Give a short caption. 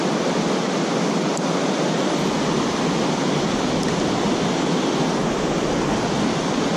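Steady rush of a shallow, rocky stream flowing over riffles.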